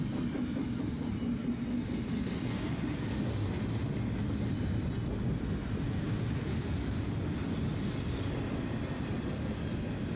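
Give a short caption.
Double-stack intermodal freight cars rolling past: a steady low rumble of steel wheels on rail.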